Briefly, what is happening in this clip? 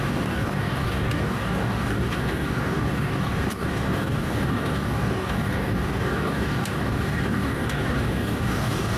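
Diesel engines of heavy machinery (excavators and recovery trucks) running steadily, a dense low rumble.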